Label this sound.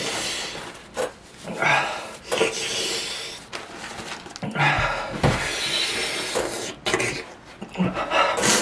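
cough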